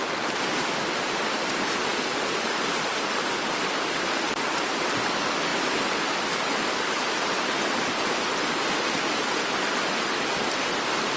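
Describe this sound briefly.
Shallow river water flowing steadily over a pebble bed, an even, unbroken sound of running water.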